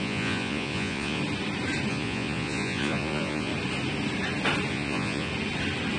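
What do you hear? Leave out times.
Automatic steam-heated mawa (khoa) kettle running: the motorized scraper-stirrer turns through milk being boiled down, with a steady mechanical noise and a few sharp clicks.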